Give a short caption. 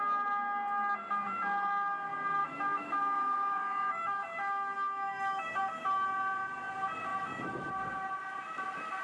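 Sirens of Italian fire engines (Iveco Stralis) sounding as the trucks come down the road.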